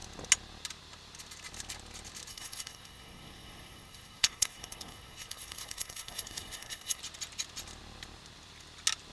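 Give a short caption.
Ratchet wrench and socket working hex bolts out of a seat's runners: scattered sharp metallic clicks and knocks, irregular rather than a steady ratchet rhythm, over a steady low background noise.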